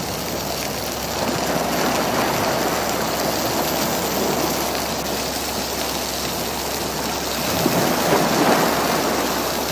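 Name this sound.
frying and waves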